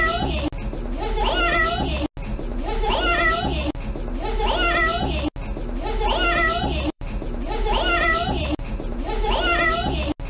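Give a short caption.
A toddler saying "meow" in a cat-like voice.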